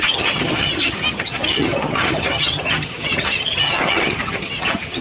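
Caged finches chirping faintly, with brief fluttering of wings in the cages.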